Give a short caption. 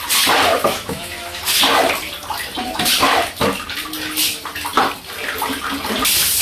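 A run of short, uneven swishes and splashes.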